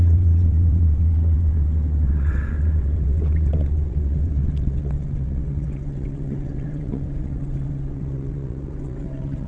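A steady low motor hum, loudest at first and slowly fading, with a second, slightly higher hum coming in about four and a half seconds in.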